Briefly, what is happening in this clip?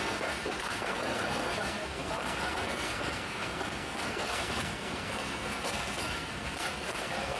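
A train running along the track, heard from on board.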